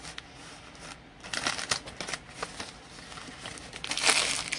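Foil trading-card pack wrappers crinkling as the packs are handled, with a louder crackling burst about four seconds in as a wrapper is pulled open.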